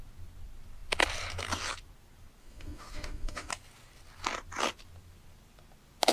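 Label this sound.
weed mat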